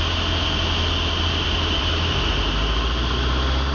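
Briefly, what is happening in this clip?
Van's RV-6A light aircraft's piston engine and propeller heard from inside the cockpit, running steadily through the landing and rollout.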